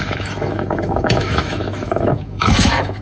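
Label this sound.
mixing bowl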